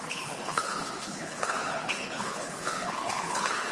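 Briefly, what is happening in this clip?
Pickleball paddles popping against plastic balls, many sharp irregular hits from the surrounding play, over a steady background of crowd and player chatter that is not made out.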